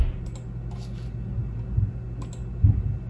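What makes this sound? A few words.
laptop clicks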